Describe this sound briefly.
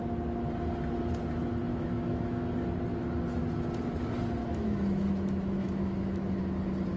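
Scania K230UB city bus heard from inside the passenger cabin, driving along with its engine and ZF automatic gearbox giving a steady whine over road noise.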